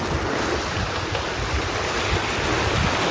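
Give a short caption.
Strong wind blowing over the microphone: a steady rushing hiss with irregular low rumbling buffets.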